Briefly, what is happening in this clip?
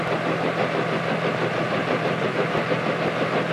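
An engine running steadily, a continuous even drone with a low hum underneath.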